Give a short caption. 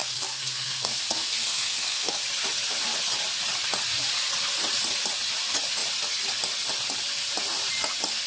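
Carrot slices and ginger strips sizzling steadily in hot oil in a wok while being stir-fried, with a metal spatula scraping and tapping against the pan.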